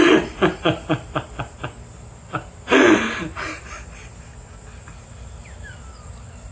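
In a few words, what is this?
laughter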